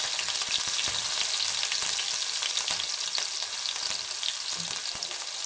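Chopped green chillies frying in hot oil with mustard and cumin seeds in a kadhai: a steady sizzle full of small crackles and pops.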